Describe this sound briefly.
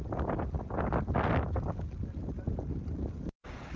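Floodwater rushing down a street in a heavy storm, with gusts of wind buffeting the microphone. After a sudden cut, a steady hiss of wind and rain. After another cut, a car driving through floodwater: a steady low engine drone in the cabin with the wash of water under it.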